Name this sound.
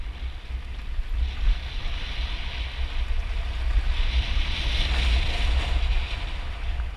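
bike tyres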